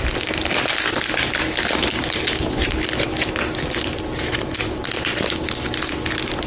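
Plastic disposable piping bag crinkling as its open end is twisted and tied in a knot: faint, irregular crackling.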